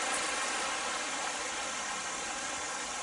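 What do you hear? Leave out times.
Steady rush of falling water from a small waterfall spilling over mossy travertine rock.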